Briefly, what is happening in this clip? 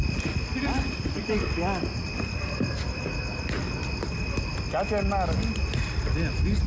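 Players' voices calling out in short bursts on an outdoor cricket practice ground, over a steady high-pitched whine.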